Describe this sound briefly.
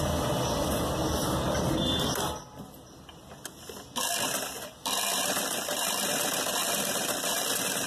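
Domestic sewing machine stitching a seam through cotton fabric. It runs in spells.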